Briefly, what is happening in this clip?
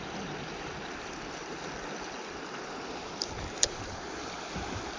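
Shallow stream water running steadily over a rocky riffle.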